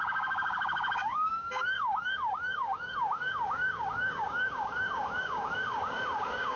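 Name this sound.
police siren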